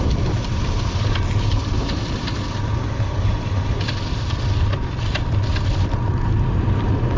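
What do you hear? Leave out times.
Wind rumbling on the microphone of a bicycle-mounted camera while riding, with steady road noise and a few light rattles.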